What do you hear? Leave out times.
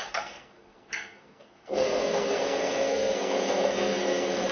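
A few light clicks and taps as the screen is fitted into the laminating machine's alignment mould.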